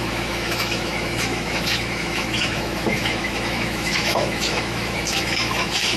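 Eating sounds: crisp roast pig-head skin being pulled apart by hand and chewed, heard as scattered short crunches and clicks that come more often in the second half. A faint steady hum lies underneath.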